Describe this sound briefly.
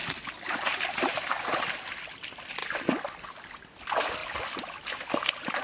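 Shallow stream water splashing and sloshing as hands grope and scoop through it and bare feet wade, in many irregular splashes over a running trickle.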